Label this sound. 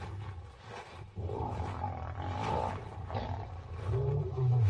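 lion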